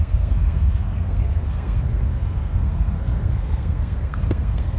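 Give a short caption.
Wind rumbling against the microphone, with a steady high-pitched insect buzz over it and scattered faint short chirps.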